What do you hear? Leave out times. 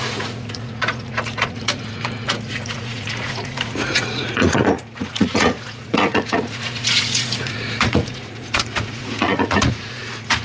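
Steady electric motor hum of a drain-cleaning cable machine, with irregular knocks and clatter and water splashing in the sink, as a kitchen drain line plugged with grease is cleared.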